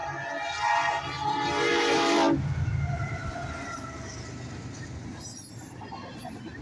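Union Pacific diesel freight locomotive's air horn sounding a loud, steady blast that cuts off about two and a half seconds in. The locomotive's engine rumble and the wheels of double-stack container cars rolling past follow.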